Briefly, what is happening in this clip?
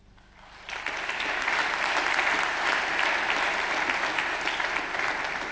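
Audience applauding.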